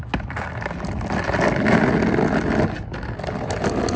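Skateboard wheels rolling over rough, cracked asphalt scattered with gravel: a steady rolling noise that grows louder towards the middle, with a short knock just after the start.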